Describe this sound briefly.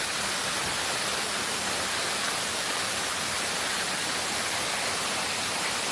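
Steady rush of water cascading down a stepped fountain wall.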